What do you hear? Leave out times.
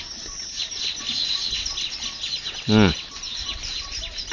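Birds chirping steadily in the background.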